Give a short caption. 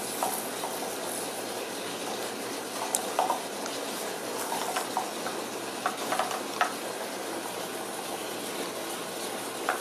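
Ragdoll kittens scuffling with a toy on a rug: scattered soft taps and rustles, with a few small clusters, over a steady hiss.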